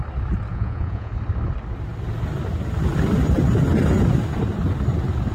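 Low steady rumble of vehicle traffic with wind noise, swelling for a second or so about three seconds in.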